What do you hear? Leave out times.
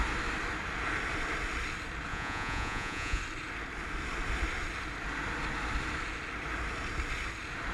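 Steady rushing of wind over a helmet-mounted action camera.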